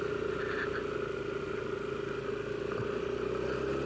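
Yamaha NMAX 155 scooter's single-cylinder engine running steadily at low speed, pulling a little harder and slightly louder near the end.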